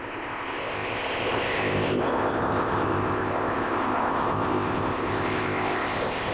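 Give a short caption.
Cars passing one after another close by on a road, engine and tyre noise swelling and fading several times.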